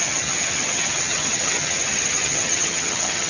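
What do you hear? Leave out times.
Madhabkunda waterfall in monsoon spate, a heavy torrent of muddy floodwater pouring down with a steady roar of falling water and spray.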